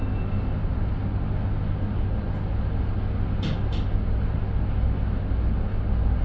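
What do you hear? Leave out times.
Express passenger lift car, installed 1994, travelling down: a steady low hum and rumble from the moving car.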